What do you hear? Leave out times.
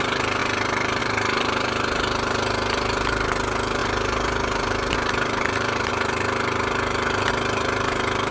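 Motorized outrigger boat (bangka) engine running steadily under way, with wind and water rushing past the hull.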